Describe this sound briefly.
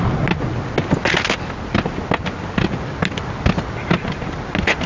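Claw hammer driving a row of nails through a thin cabinet back panel into the shelves.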